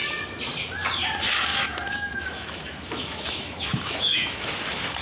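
Domestic chickens calling and clucking, with a rooster crowing, and a brief rustle about a second in.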